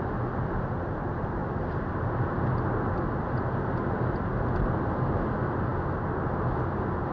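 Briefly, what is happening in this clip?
Steady road and wind noise of a Volkswagen Scirocco cruising at motorway speed, heard from inside the cabin.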